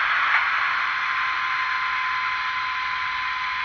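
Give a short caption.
DCC sound decoder of a Fleischmann N-scale SBB Re 4/4 II electric locomotive model playing a standing-locomotive running sound through its tiny loudspeaker: a steady hiss with a steady hum tone that slowly fades.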